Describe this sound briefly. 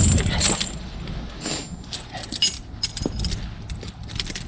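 Steel tractor tire chains being handled and drawn up against a rear tire, their links clinking and rattling.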